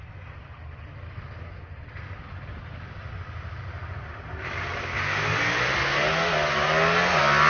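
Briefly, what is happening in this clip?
Drag race car making a pass down the strip.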